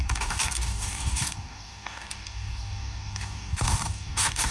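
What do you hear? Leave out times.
Handling noises of small hard objects: a few scattered sharp clicks and light scrapes.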